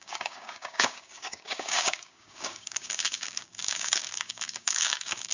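Plastic wrapping of a trading-card pack crinkling and tearing as it is opened and handled, in irregular crackles with a sharp click about half a second in.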